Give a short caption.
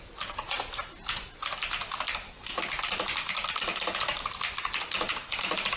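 Continuous typing on a Razer BlackWidow V3 mechanical keyboard with Razer Green clicky switches: a rapid stream of sharp key clicks, broken by a few short pauses.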